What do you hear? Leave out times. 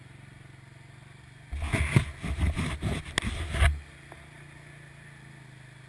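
An ATV engine runs steadily at low speed as the quad is driven through a shallow creek.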